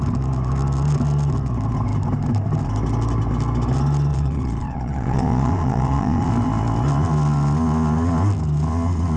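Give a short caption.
Enduro dirt bike's engine pulling hard over rough ground, its pitch rising and falling again and again as the throttle is worked and gears change, heard close up from the handlebars.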